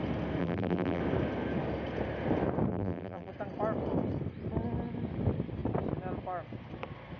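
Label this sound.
motorcycle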